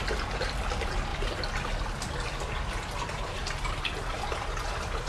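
Water dripping and trickling outdoors: a steady hiss with many small scattered ticks.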